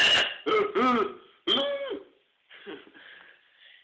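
Domestic cat giving four harsh, complaining meows in quick succession while being held and play-wrestled. The first is the loudest and roughest. Fainter sounds follow near the end.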